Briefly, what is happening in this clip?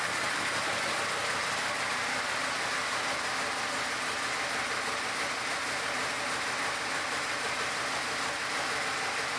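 Yamaha Royal Star Venture's 1294 cc V-four engine running steadily at idle.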